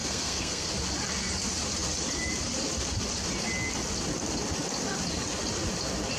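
Steady outdoor background hiss, much like running water, with a high band of short, evenly repeating pulses and a few brief faint chirps, one about two seconds in and one about three and a half seconds in.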